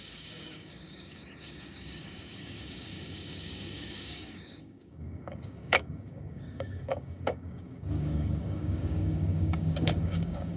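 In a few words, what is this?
spray can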